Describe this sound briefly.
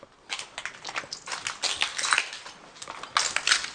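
A run of irregular crunches and knocks, one short sharp noise after another.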